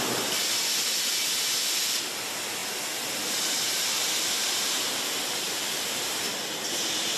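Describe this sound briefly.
Steady rushing hiss from a car-body processing booth on an assembly line.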